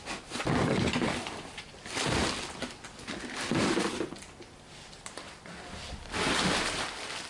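Cardboard parcels and plastic mailer packages dropped and stacked onto a sofa, three thuds about a second and a half apart. Near the end comes a longer rustle of a plastic mailer bag being handled.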